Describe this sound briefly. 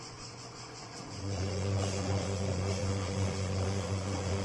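Castor C314 front-loading washing machine on a heavy cotton wash.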